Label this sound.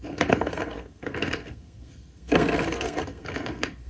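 rolling pin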